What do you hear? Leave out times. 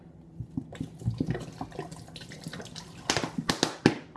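Water running at a kitchen sink.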